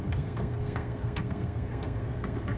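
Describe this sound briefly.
Radial arm saw, motor off, being lowered by hand with its elevating crank: scattered light clicks and rattles over a steady low hum.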